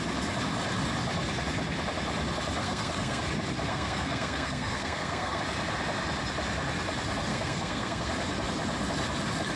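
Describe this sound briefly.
Freight train passing close by at speed: a WAG-9 electric locomotive.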